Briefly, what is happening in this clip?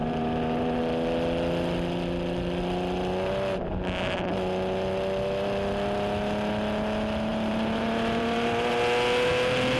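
Racing HW Alta-Jaguar's Jaguar straight-six engine under load, heard from the open cockpit. Its note climbs, eases off and climbs again several times as the driver accelerates, lifts and changes gear, with wind rushing past, loudest during the fastest stretches.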